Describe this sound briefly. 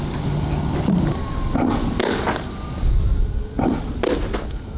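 Catching drills: a series of short sharp thuds and slaps, a baseball popping into a catcher's mitt and cleats scuffing the dirt, over a low wind rumble on the microphone.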